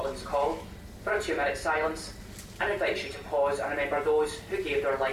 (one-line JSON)
{"title": "Glasgow International Airport (GLA), Paisley, Renfrewshire, Verenigd Koninkrijk - 11-11-11 memorial day", "date": "2007-11-11 11:00:00", "description": "2 minutes silence at Glasgow airport to remember the end of the first world war", "latitude": "55.86", "longitude": "-4.44", "altitude": "6", "timezone": "Europe/London"}